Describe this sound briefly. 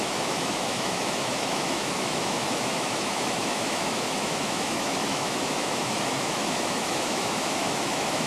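Steady, loud rush of a mountain waterfall, white water cascading over rocks and boulders.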